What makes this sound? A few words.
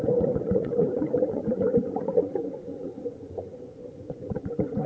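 scuba bubbles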